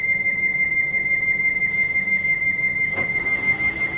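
Door-closing warning tone of a stationary London Overground train: a single high beep held steadily, signalling that the doors are about to shut before departure.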